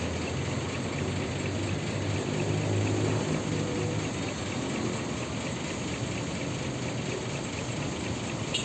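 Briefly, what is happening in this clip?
Intercity coach's diesel engine running close by: a steady low rumble under an even hiss.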